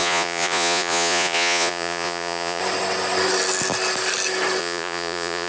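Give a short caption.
Hand-tool work on wood, rubbing and rasping strokes over a steady machine hum, with runs of quick short strokes.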